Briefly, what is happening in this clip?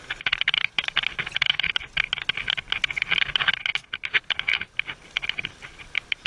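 Fishing reel clicking in rapid, uneven bursts as a hooked tuna is reeled in.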